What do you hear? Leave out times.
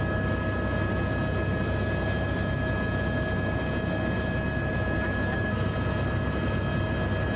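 Helicopter in steady flight heard from inside the cabin: constant rotor and engine noise with a steady high-pitched whine layered over it.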